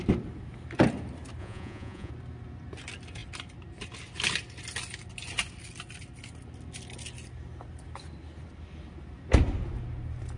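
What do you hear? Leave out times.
Car keys jangling in hand and footsteps on a concrete parking-garage floor over a steady low hum.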